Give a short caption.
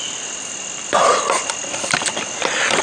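Steady high-pitched chirring of crickets and other insects, with scattered light clicks and knocks.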